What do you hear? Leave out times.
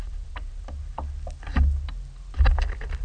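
Wind buffeting the microphone of a kayak-mounted action camera, a low uneven rumble that swells and dips, with scattered small clicks and knocks.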